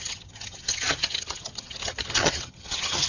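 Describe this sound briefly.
Foil wrappers of Bowman Chrome baseball card packs being torn open and crinkled by hand, in repeated bursts of crackly rustling.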